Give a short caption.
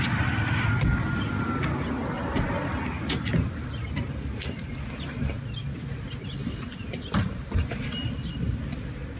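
A car passing by.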